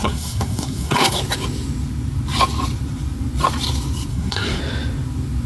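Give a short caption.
Small cardboard box being handled and opened: a few light clicks and taps of card and flaps.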